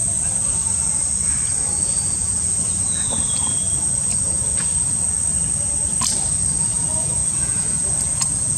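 Steady, high-pitched drone of insects, with a low background rumble and a few faint clicks, the sharpest about six seconds in.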